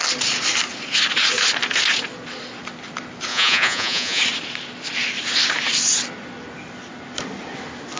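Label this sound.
book pages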